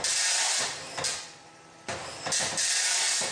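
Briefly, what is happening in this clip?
HP 2631G dot-matrix printer running its self-test.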